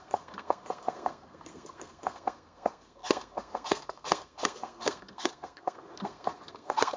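Airsoft gunfire: irregular sharp snaps and clicks, several a second, growing louder and sharper from about three seconds in.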